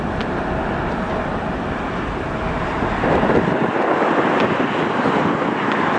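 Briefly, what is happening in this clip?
Steady outdoor noise of road traffic below mixed with distant jet airliner engines at the airport, with wind on the microphone.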